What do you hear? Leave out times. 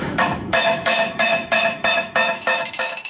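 A propane weed-burner forge running with a steady low noise, with a few metallic clanks as a large hot steel plate is handled.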